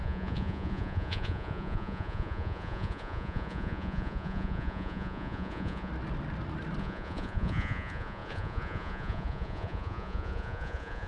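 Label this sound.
siren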